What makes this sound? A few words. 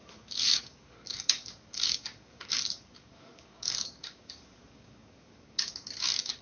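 ratchet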